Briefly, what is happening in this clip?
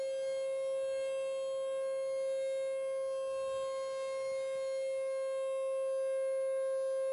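American Signal T-128 rotating tornado siren sounding its steady alert tone. The tone holds one pitch with no rise or fall, and the loudness swells and fades gently as the horn turns on its rotator.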